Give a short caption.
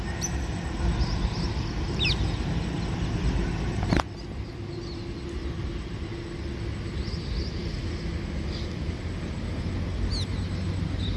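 Outdoor ambience: a steady low rumble with scattered short bird chirps.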